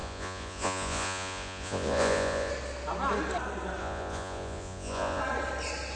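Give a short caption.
Badminton rackets striking a shuttlecock in a doubles rally, a string of sharp hits in a reverberant hall.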